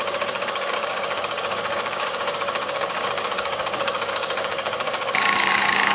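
Steady, very rapid mechanical clatter over a constant hum; about four and a half seconds in it grows a little louder and changes character.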